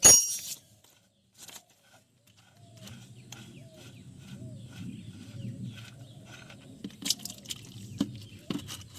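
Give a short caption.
Sharp metallic clinks and clicks of a spanner working a tractor's engine-oil drain plug, scattered and uneven.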